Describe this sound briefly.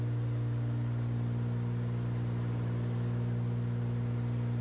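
Cessna 310's twin piston engines and propellers droning steadily in the climb, heard inside the cockpit: an even low hum with a stack of steady overtones and a faint thin high tone above it.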